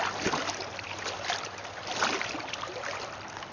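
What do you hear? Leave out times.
River water rushing over rocks in a shallow riffle, a steady even rush.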